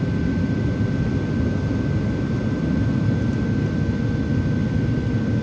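Boeing 737-700 cabin noise in flight: the steady low rumble of the jet engines and rushing air, heard from a window seat, with a thin steady whine above it.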